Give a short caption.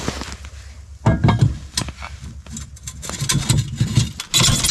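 Irregular clunks, scrapes and rustles of hands-on work at a snowmobile's front bumper.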